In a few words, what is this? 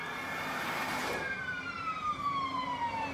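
fire truck siren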